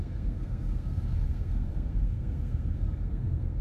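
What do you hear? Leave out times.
Car driving slowly: a steady low rumble of engine and road noise, with no sharp events.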